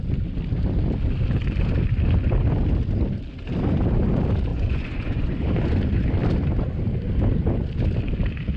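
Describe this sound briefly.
Wind buffeting an action camera's microphone while a hardtail cross-country mountain bike rolls fast down a rocky gravel trail, with tyres on loose stones and the bike rattling and knocking over the rough ground.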